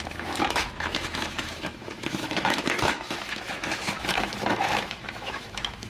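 Clear plastic packaging bag crinkling and rustling in irregular bursts as hands work it open around the plastic toys inside, loudest about three seconds in.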